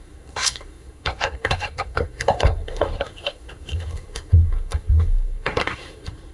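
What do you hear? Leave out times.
Irregular light clicks, taps and scrapes of hard plastic and metal parts being handled while a Makita angle grinder is opened up on the bench.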